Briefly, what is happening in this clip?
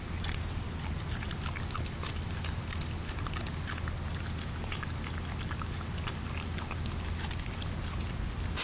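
A puppy chewing a grub in the grass: small scattered clicks of mouth and teeth over a steady low rumble.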